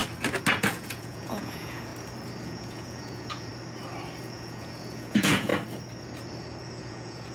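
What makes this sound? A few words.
grill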